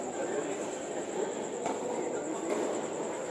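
A tennis racket strikes the ball once, sharply, about halfway through, over the steady echoing din of a large indoor tennis hall with a thin high whine running underneath.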